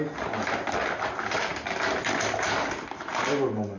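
Thin plastic wrapping crinkling and rustling in irregular crackles as it is pulled off a rifle.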